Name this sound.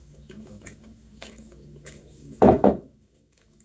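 bottle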